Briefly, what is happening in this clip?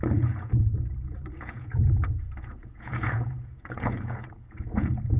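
Water slapping and splashing against a GoPro in its waterproof housing, mounted at the waterline of a moving stand-up paddleboard.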